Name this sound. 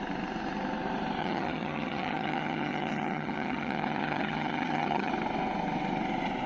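helicopter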